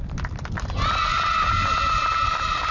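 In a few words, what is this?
voice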